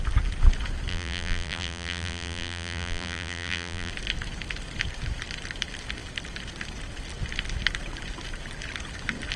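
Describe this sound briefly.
Underwater noise picked up by a camera in its waterproof housing: a low rumble with faint scattered crackling.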